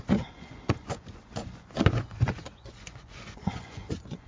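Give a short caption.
Irregular clicks, taps and scraping as a cabin air filter is pushed and slid into its plastic housing.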